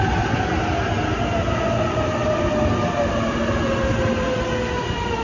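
E657 series electric express train rolling into a platform and braking: the pitched whine of its electric traction drive falls steadily as it slows, over the rumble of its wheels on the rails.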